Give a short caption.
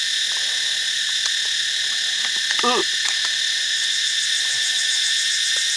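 Steady, high-pitched chorus of forest insects droning without a break, with a few faint brief sounds over it.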